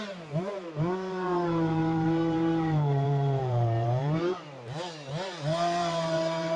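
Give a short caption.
Chainsaw at full throttle cutting through a large log, held in long steady passes under load that drop briefly toward idle a few times.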